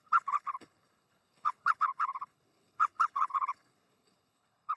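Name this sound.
sheep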